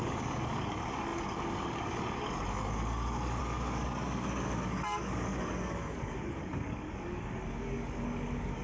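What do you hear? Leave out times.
Caterpillar 950B wheel loader's diesel engine running and revving up and down as it works the bucket, loading earth into a dump truck.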